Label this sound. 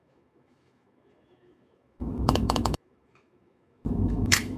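stationery handling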